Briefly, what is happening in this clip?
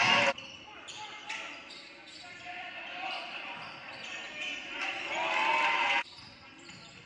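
Indoor basketball game sound in a gymnasium: a ball bouncing on the hardwood floor, sneakers squeaking, and players' and spectators' voices ringing in the hall.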